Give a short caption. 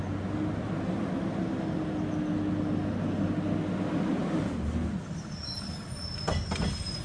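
A garbage truck's engine running.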